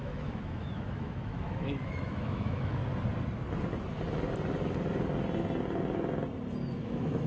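Street traffic: motor vehicles passing on a road, with a heavier engine drone building about four seconds in.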